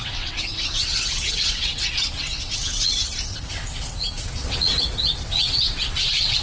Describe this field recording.
Kienitz, river Oder, Oderbruch, early morning, swallows gathering in a tree, they're about to leave, summer's over. Heard on the balcony of a guesthouse. (Sony PCM D50, DPA4060)